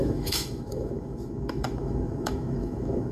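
Folding knives being handled and set down on a mat: one sharp click a little under half a second in and a few fainter clicks and taps after it, over a low steady background rumble.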